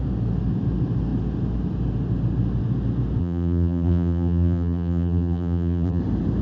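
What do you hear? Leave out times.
Road and engine noise inside a moving van's cabin: a steady low rumble.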